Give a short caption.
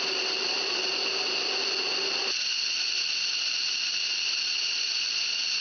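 F-15C Eagle's jet engines running on the ground: a steady high-pitched turbine whine over a rushing hiss.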